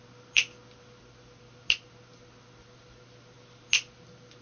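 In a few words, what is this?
click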